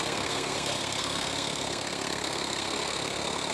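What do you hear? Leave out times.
Diesel engines of a Liebherr hydraulic excavator and a Mercedes-Benz NG dump truck running steadily as the excavator loads the truck.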